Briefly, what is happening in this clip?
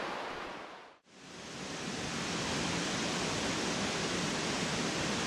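Steady rush of creek water spilling over rocks, an even hiss that doesn't change.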